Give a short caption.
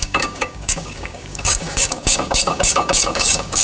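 Hand ratchet with a 17 mm socket clicking as it runs down a brake caliper bracket mounting bolt. A few scattered clicks come first.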